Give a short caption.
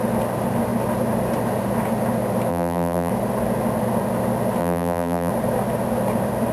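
A steady low mechanical hum over a constant rumbling noise that does not change; no cannon shot or other sudden sound.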